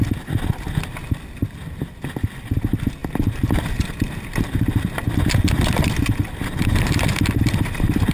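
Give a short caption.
Mountain bike ridden fast down a dirt singletrack: the bike rattling and clattering over bumps, with tyre noise and a low wind rumble on the microphone that swell in louder stretches.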